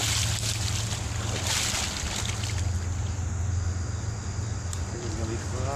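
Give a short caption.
A hooked catfish splashing at the surface in several short bursts.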